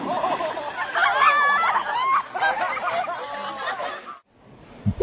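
Several people laughing and shrieking, cutting off suddenly about four seconds in.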